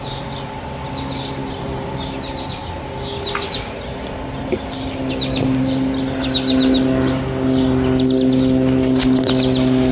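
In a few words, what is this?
birds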